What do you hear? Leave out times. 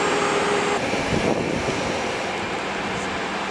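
Standing electric locomotives running their cooling blowers: a steady jet-like whoosh with a thin high whine.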